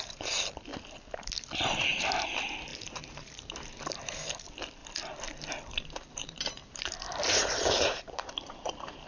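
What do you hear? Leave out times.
Close-miked chewing of mouthfuls of rice and buffalo meat curry, a steady run of small mouth clicks with a few louder bites along the way. Fingers mix rice on a steel plate in between.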